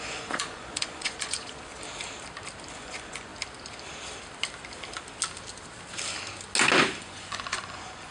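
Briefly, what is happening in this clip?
Scattered small clicks and taps of copper wires being hooked onto a single-pole light switch's screw terminals and tightened with a screwdriver.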